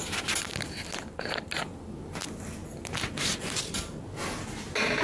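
Handling noise from a camera being picked up and moved by hand: scattered light clicks and taps, with a short rustle about four and a half seconds in.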